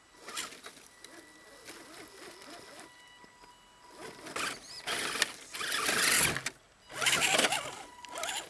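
Electric motor of an Axial SCX10 RC crawler whining as it crawls up close through brush, with loud rustling and scraping of fir branches and leaves against the truck in bursts during the second half, dipping briefly between them.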